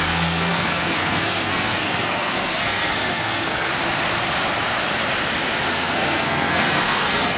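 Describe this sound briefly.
Cars and tractor-trailers driving through floodwater on a highway: a steady rush of spray and splashing from the tyres.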